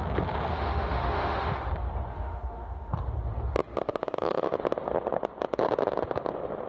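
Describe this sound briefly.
Fireworks display: aerial shells bursting in repeated bangs.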